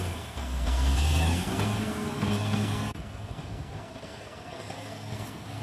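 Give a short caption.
CAT D6R bulldozer's diesel engine running steadily.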